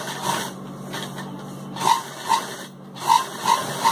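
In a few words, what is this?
sewing machine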